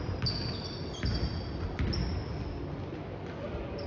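Basketball being dribbled on a court: three bounces a little under a second apart, then another near the end. Short high squeaks, typical of sneakers on the floor, come between them.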